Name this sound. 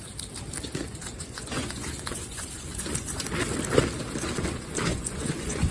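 guinea pig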